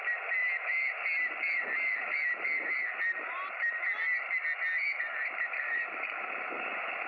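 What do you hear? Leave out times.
Yaesu FT-817ND portable transceiver's speaker playing 20-meter single-sideband reception: a steady hiss of band noise with the voices of distant stations coming through it.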